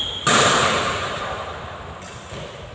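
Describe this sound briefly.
Badminton rally: sharp racket strikes on the shuttlecock ring out around the hall.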